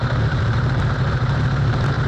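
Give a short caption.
Yamaha YZF1000R Thunderace's inline-four engine on the road: a steady cruise.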